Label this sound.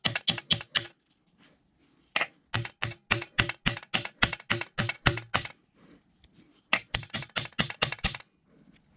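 mallet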